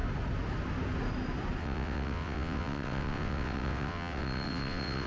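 Seoul Subway Line 4 train moving slowly alongside the platform as it pulls in, a steady rumble of wheels and running gear. A short, faint high squeal comes in about four seconds in.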